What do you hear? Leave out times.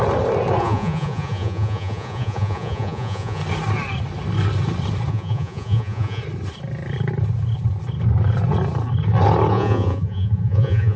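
Lions growling in a continuous deep rumble as they attack a spotted hyena.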